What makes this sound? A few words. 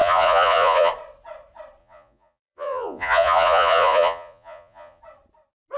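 turkey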